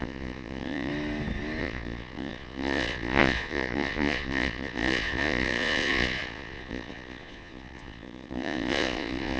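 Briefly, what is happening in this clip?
Dirt bike engine revving up and dropping back repeatedly as the bike is ridden hard around a motocross track, with steady rushing noise underneath.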